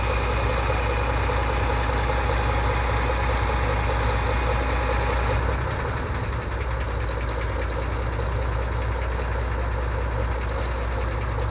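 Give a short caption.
Diesel engine of a tipper truck running steadily while the dump body's hydraulic hoist is worked.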